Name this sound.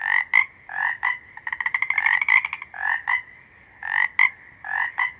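frog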